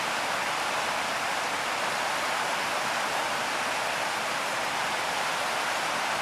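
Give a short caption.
River water rushing steadily over shallow rapids.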